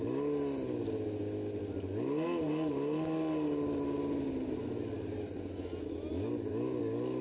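Snowmobile engine running, heard from the rider's seat, its pitch rising as the throttle opens three times: right at the start, about two seconds in, and about six seconds in, holding steady in between.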